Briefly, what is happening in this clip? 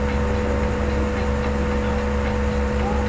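Steady electrical hum with a constant hiss, the background noise of the recording setup.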